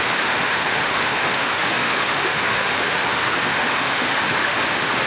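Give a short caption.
Small 12-foot tiered creek waterfall pouring over rock ledges into a pool: a steady, even rush of falling water.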